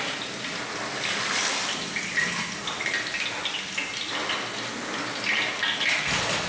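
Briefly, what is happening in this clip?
Steel skimmer clattering and scraping against a steel frying pot and a perforated steel draining tray several times as fried vegetable fritters are lifted out of hot oil, over the steady sizzle of deep-frying.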